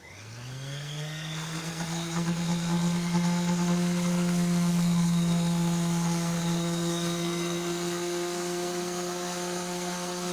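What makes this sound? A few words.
orbital sander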